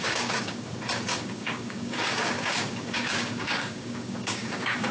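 Kittens playing around a cardboard box with foil balls: irregular light rustles, crinkles and taps, a dozen or so scattered short sounds.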